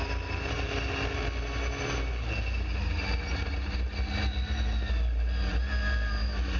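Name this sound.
dune buggy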